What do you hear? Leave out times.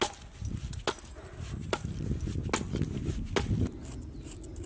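Hatchet chopping into the top of a log, cutting a row of notches.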